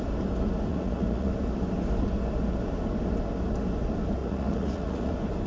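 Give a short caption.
A car driving on city streets.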